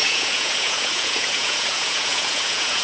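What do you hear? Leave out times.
Steady rushing of a stream.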